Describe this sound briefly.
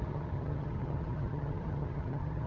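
Steady cabin noise inside a Subaru Forester Sport cruising at 100 km/h: a low, even rumble of road and wind noise with the engine underneath. A sound level meter in the cabin reads it at about 66 dB.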